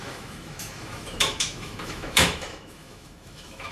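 Jobsite table saw's folding stand legs being handled and adjusted: a few sharp clacks and knocks, the loudest about two and a half seconds in.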